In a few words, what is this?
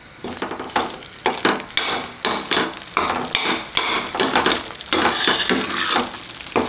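stirring ladle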